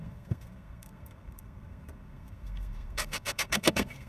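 Cordless impact driver hammering a screw home for about a second near the end, fixing a pipe clip over a copper gas pipe. Before it, a few light clicks of the clip and screw being handled over a low steady hum.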